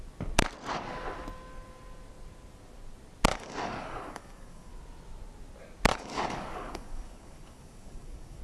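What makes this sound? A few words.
pistol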